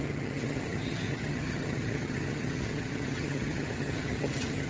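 Ford Everest 4x4's turbo-diesel engine running steadily at low revs, with a few faint ticks over it.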